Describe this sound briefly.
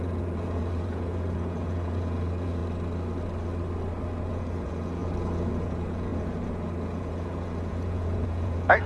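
Diamond DA40's four-cylinder piston engine and propeller at full throttle on the takeoff roll, heard from inside the cabin as a steady, even drone.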